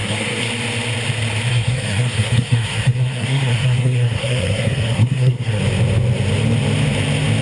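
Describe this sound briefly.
A competition car's engine driven hard around a race circuit. It rises in pitch and drops back several times, with brief lulls at the gear changes, over steady wind noise.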